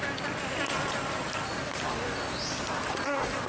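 Metal spoon clicking and scraping lightly against a wooden chopping board as it spreads marinade over raw chicken wings, a few separate clicks, with a short pitched buzz about three seconds in, the loudest sound.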